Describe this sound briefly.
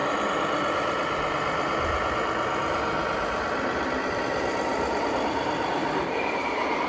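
Steady engine-like running of radio-controlled model trucks and machines.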